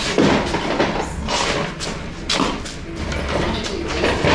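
Irregular metal clunks, knocks and scrapes as a Chevrolet V8 engine, hanging from a hoist, is lifted clear of a race car's tube-frame chassis.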